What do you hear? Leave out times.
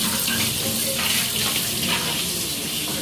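Steady rush of water running from a kitchen tap, with a faint low hum underneath.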